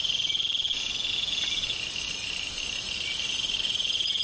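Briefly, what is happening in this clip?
Night insects calling.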